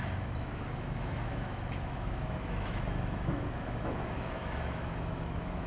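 Steady outdoor background noise: a low rumble of distant road traffic, with no single sound standing out.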